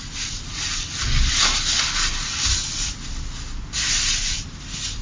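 Thin clear plastic bag rustling and crinkling in the hands in several short bursts, as it is twisted around a ball of soft vegetarian burger mix to press it tight and then opened out.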